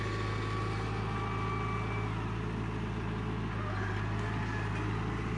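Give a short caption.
John Deere tractor's diesel engine running steadily at low speed while it pulls a fertilizer spreader along the row. A higher whine comes and goes several times over it.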